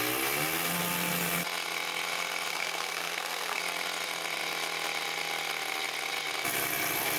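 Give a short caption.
Small see-through Wankel rotary engine running at high speed with a buzzing whine.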